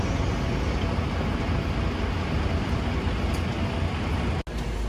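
City street traffic noise: a steady low rumble and hiss of road traffic, which cuts out for an instant about four and a half seconds in.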